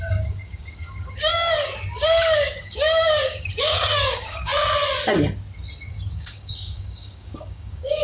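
A bird calling five times in quick succession, each call a short arched note, faint against near silence.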